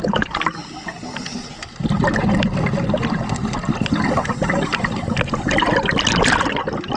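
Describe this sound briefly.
Scuba diver breathing underwater through a regulator.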